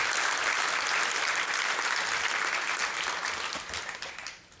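Audience applauding in a large hall after a talk ends, a dense steady clapping that thins out and dies away about four and a half seconds in.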